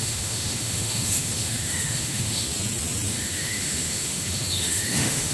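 Outdoor ambience: a low, fluctuating wind rumble on the microphone with faint short chirps every second or two, and a brief rustle about five seconds in.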